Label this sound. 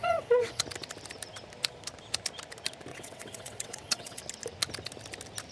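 eating crunch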